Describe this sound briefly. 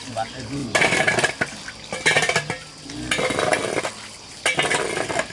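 Irregular clinks, knocks and scrapes of metal kitchenware, like a utensil stirring and striking a pot, over a steady high hiss.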